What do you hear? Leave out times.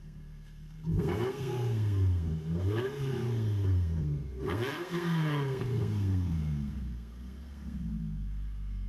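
Ford Fiesta ST engine idling.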